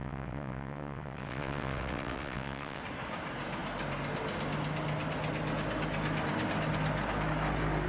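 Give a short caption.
Engines of vintage military vehicles running as they pass in a slow procession, with people talking over them.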